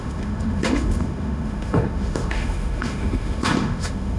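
Sharp pops of a tennis ball being struck by a racket and bouncing during ball-machine practice: four separate hits, the first at the start of a swing and the loudest about three and a half seconds in.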